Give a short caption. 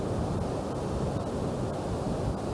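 Wind blowing across the microphone as a steady low rumble, mixed with the wash of surf breaking on a sandy beach.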